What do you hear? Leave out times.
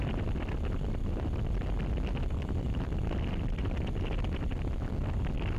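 Strong storm wind buffeting the camera microphone: a loud, unbroken low rumble with crackling on top, as trees thrash in the wind near a tornado.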